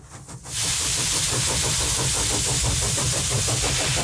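Steady hiss of escaping steam, starting just under a second in, with a fast rhythmic beat running beneath it.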